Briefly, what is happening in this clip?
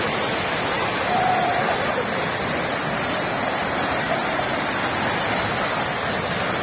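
Muddy floodwater of a swollen river rushing and churning over rocks: a steady, loud wash of water noise.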